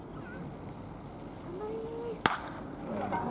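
A wooden baseball bat cracks once, sharply, against a pitched ball about two and a half seconds in, putting it in play as a ground ball to the infield.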